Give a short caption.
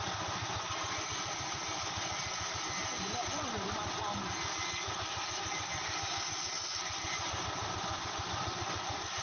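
Band saw running steadily as a thick wooden slab is fed through the blade and cut.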